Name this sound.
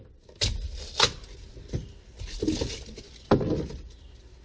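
hammer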